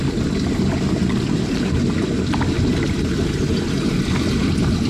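Steady low rumble on a body-worn camera's microphone while a bass is fought on an ultralight rod, with a few faint clicks about two seconds in.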